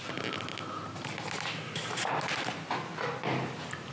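Light clicks and ticks in quick clusters about once a second, with a few soft rustles: handling noise and footsteps from someone walking with a handheld camera.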